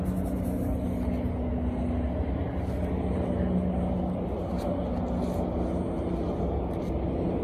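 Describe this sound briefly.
A steady low engine or motor hum, its pitch drifting slightly, with a few faint clicks over it.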